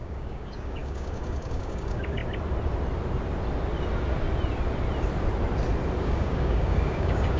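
Outdoor ambience: small birds chirping and trilling in short calls over a steady low rumble and hiss. It fades in over the first two seconds.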